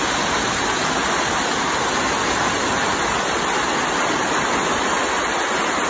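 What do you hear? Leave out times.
Steady rush of Spearfish Creek's flowing water.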